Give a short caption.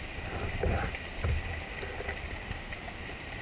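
Muffled underwater sound picked up through a GoPro's waterproof housing while a diver swims over kelp: patches of low rumbling water movement, scattered faint clicks, and a thin steady high whine throughout.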